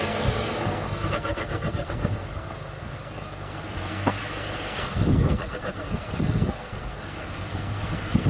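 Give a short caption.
Ford F-350 plow truck's engine running and revving up and down while the truck is stuck in a bank of plowed snow.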